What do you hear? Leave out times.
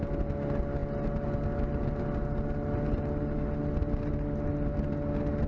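Turbocharged Honda B16 four-cylinder engine heard from inside the car.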